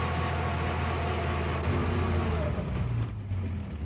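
Truck engine running hard under load while its wheel spins in sand, with a hiss of churned sand and grit; the vehicle is bogged down. About three seconds in the engine eases off and the noise falls away.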